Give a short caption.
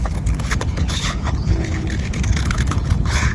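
Scissors snipping through construction paper.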